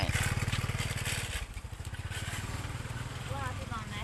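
A small motorcycle engine running nearby: a steady, evenly pulsing low rumble, loudest in the first second and a half. It sits under snatches of talk.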